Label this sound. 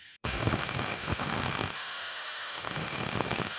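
angle grinder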